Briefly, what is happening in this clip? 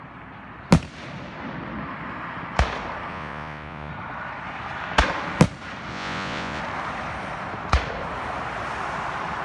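Aerial firework shells bursting one after another.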